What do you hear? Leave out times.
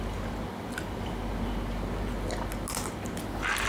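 Close-up chewing and biting sounds of people eating stir-fried glass noodles with seafood.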